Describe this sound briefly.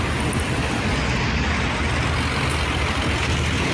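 Steady traffic noise of vehicle engines running, with no single event standing out.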